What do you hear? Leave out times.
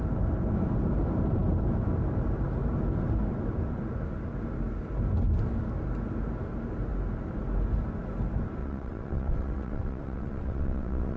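Car cabin noise while driving at road speed: a steady low rumble of tyres and engine heard from inside the car.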